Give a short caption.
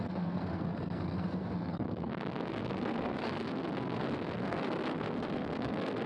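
Cessna Skymaster's propeller engine running steadily at taxi power, a loud, even engine note.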